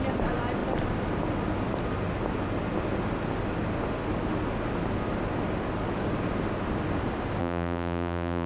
Frankfurt (Main) Hauptbahnhof, Gleiszugang - Gleizugang
This recording, second in the series of recordings during the 'Corona Crisis', starts with a coughing that became a new meaning. The microphone walks into the great hall and rests close to the platform 8. Again there is rather nothing audible which is at that spot remarkable. It is friday at noon, normally the hall is full of people that are hurrying from one platform to another. Here sometimes you hear people running, but not very many...